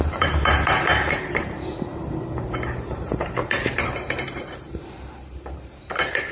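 Knife cutting an omelette on a plate, the blade clicking and scraping against the plate in a quick cluster of sharp strokes about a second in, then again near four seconds and near the end.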